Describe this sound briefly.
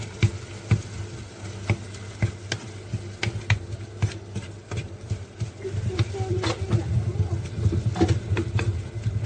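Wooden spatula stirring and scraping tomatoes and spices frying in oil in a clay pot, with frequent irregular clicks and knocks of the spatula against the pot over a light sizzle.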